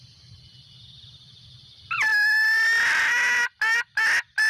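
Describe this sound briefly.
Female junglefowl cackling, the hen's call used to lure males.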